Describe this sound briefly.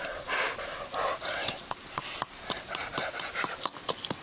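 A stone pestle pounding and grinding in a small bowl. First comes a rough scraping rub.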